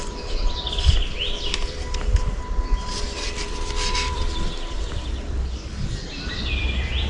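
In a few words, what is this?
forest ambience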